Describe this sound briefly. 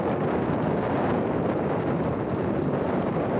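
Steady wind rush on the microphone mixed with the running noise of a vehicle riding over a gravel dirt road.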